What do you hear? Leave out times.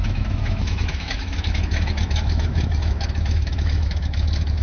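1975 Chevrolet C65 truck's engine idling steadily, a low rumble.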